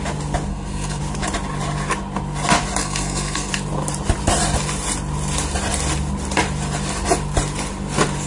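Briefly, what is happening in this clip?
A knife blade cutting and scraping through packing tape on a cardboard box: irregular scrapes and sharp clicks, a few louder ones spread through, over a steady low hum.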